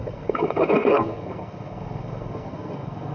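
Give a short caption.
Off-road trail motorcycle engine revving up and down over and over as the bike is ridden along a rough, stony dirt track.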